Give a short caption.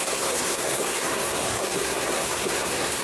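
Heavy rain falling steadily, a dense even hiss.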